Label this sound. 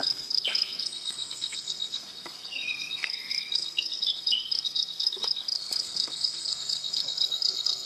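cricket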